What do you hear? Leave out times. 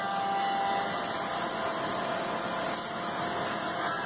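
Pade Velox five-axis CNC machining centre machining wood.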